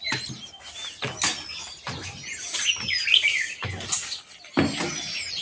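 Several birds chirping and calling, quiet short whistles and slurred notes overlapping throughout, with soft footsteps on wooden stairs thudding about once a second.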